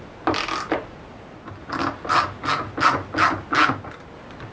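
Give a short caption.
Wood screws being driven by hand with a screwdriver into wooden blocks.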